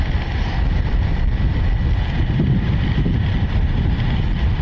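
Loud, steady wind rush on the microphone of a camera on a moving motorbike, mixed with the bike's engine and road noise.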